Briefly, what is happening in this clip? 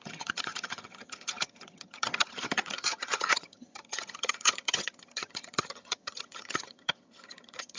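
Snap-off utility knife cutting into a clear plastic blister pack, the stiff plastic crackling and clicking in a rapid, irregular run as it is cut and handled.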